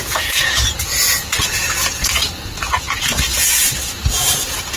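A stack of Pokémon trading cards being handled: cards slid against each other and set down on a playmat, a string of faint, irregular clicks and rustles.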